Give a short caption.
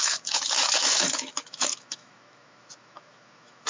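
Trading cards being handled and slid against one another.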